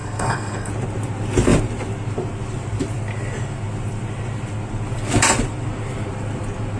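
Two sharp knocks about four seconds apart, over a steady low hum.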